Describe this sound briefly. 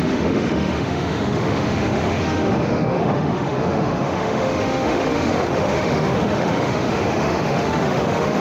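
Wind rushing over the phone's microphone on a moving motorcycle, mixed with the steady running of the motorcycle's engine.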